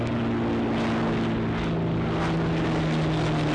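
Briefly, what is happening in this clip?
Two Hawker Nimrod biplanes' Rolls-Royce Kestrel V12 engines droning steadily at display power, the engine note slowly falling and rising in pitch as the aircraft pass and manoeuvre.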